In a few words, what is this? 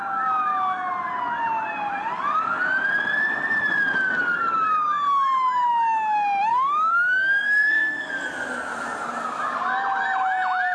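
siren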